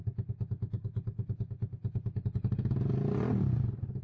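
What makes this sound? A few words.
motorcycle engine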